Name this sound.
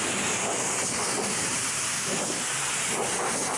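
spray gun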